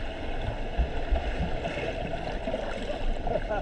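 Muffled underwater sound of pool water picked up by a submerged camera: a steady watery hiss and gurgle as swimmers move through the water, with a couple of low dull knocks about a second in and short warbling bubble sounds near the end.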